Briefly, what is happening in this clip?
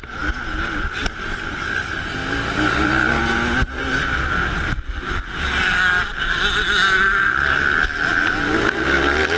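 Yamaha YZ125 single-cylinder two-stroke motocross engine, heard onboard, revving up and down repeatedly as the rider works the throttle and gears. The sound drops out briefly many times.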